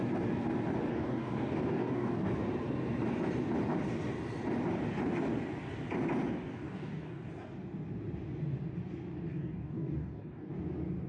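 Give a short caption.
London Underground train pulling out of the platform. Its traction motors whine, rising in pitch as it gathers speed, over a steady rumble.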